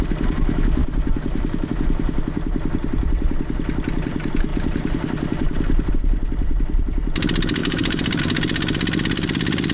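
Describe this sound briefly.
Single-cylinder diesel engine of a two-wheel walking tractor running while it hauls a trailer loaded with rice sacks through paddy mud.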